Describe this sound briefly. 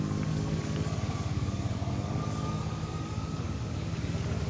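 Road traffic: a steady engine rumble with several motor vehicles passing, each rising and falling in pitch as it goes by.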